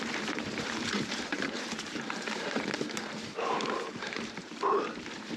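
Mountain bike moving off-trail through forest undergrowth: a steady crackle and click of twigs, roots and the bike rattling over them. The rider grunts with effort about three and a half seconds in, and louder about four and a half seconds in.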